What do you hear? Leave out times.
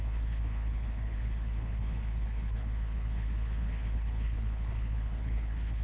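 Drain-jetting machine's engine and pump running at a steady low drone.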